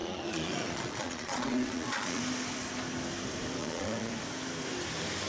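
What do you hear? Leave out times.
Toyota GT86 race car's flat-four boxer engine running steadily in the pit box.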